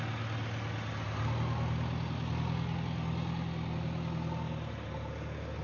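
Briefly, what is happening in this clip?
JCB 3DX backhoe loader's diesel engine working under load as the loader scoops earth and raises its bucket, its note stepping up and down repeatedly.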